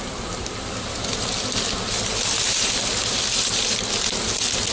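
Bee smoker bellows puffing over an open Indian honey bee (Apis cerana indica) hive, a hiss that starts about a second in and swells roughly once a second, with a few sharp clicks of the hive tool against the wooden frames.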